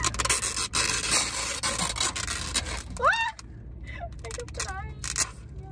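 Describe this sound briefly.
Plastic sealing film being peeled off the tops of cups of ice: crinkling plastic and scattered clicks.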